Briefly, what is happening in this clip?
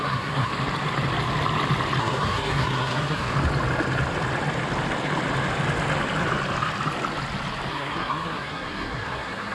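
Water pouring from a row of carved lion-head spouts into a long stone trough, a steady splashing.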